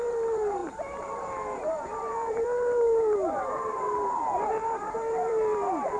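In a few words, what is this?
crowd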